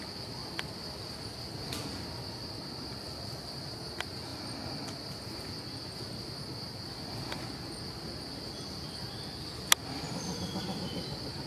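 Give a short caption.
Steady high-pitched drone of insects in the forest, with a few sharp clicks along the way.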